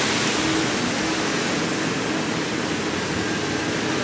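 Steady rush of water from a small rock waterfall spilling into a pool, an even hiss that eases slightly over the few seconds.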